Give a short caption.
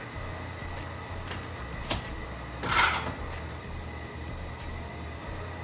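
Small kitchen handling noises.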